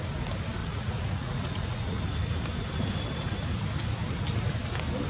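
Steady outdoor forest ambience: an even rushing hiss with a continuous high-pitched buzz band over a low rumble, and a few faint clicks.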